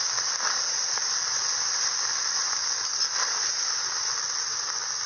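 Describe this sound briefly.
Vegetable fried rice sizzling in a hot wok while a metal spatula stirs and turns it, with a few sharp clicks of the spatula against the wok.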